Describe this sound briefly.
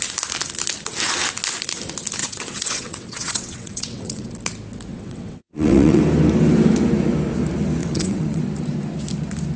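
Crispy pan-fried lahmacun crackling and breaking as it is folded and rolled by hand.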